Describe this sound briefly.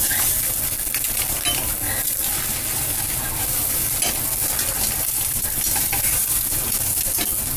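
Two eggs frying in a nonstick frying pan, sizzling steadily.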